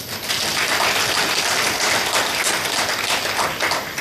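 Audience applauding: a dense patter of many hands clapping that rises just after the start and tapers off near the end.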